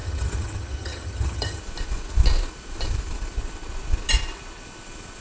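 Metal wok spatula knocking and scraping against a wok about six times at uneven intervals as it stirs kimchi and rice cakes, the loudest knock about four seconds in, over a steady hiss.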